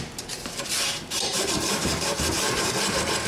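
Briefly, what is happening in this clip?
Steel Allen wrench rubbed back and forth in rapid strokes over grip tape along the edge of a metal scooter deck.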